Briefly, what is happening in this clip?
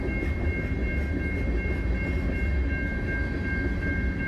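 Freight train of railcars rolling past, a steady low rumble of wheels on rail, with steady high ringing tones over it.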